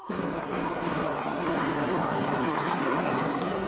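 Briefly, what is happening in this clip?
Several dirt bike and quad engines run and rev as riders pass close by, their pitch rising and falling.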